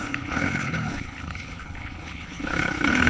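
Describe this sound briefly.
Motocross bike's engine heard from on board, revving up and down again and again as the rider accelerates and shifts through the corners, over a loud rush of air and dirt noise.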